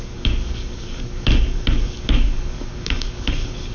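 Chalk tapping and scraping on a chalkboard while Arabic script is written by hand: about seven sharp, irregularly spaced taps with a light scratching between them.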